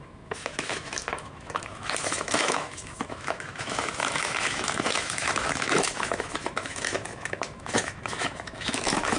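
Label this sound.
plastic packet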